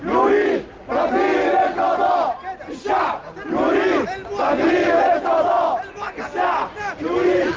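A crowd of protesters chanting slogans in Arabic in unison, many voices shouting short repeated phrases with brief breaks between them.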